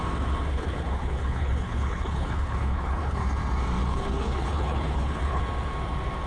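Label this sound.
freight train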